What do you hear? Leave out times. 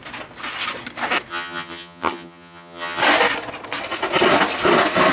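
Hands de-molding a cast concrete plaque: scattered knocks and clicks as the wooden mold pieces are handled.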